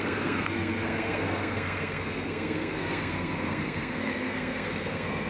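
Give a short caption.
Steady outdoor background noise, a low rumble with a faint engine-like hum, most likely passing traffic and wind on the microphone.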